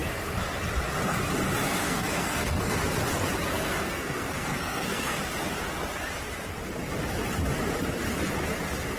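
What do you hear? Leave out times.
Sea surf washing against a breakwater of concrete blocks and rocks, with wind buffeting the microphone in low thumps.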